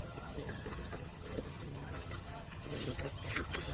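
Insects chirring steadily at a high pitch, with faint chewing of grilled pork.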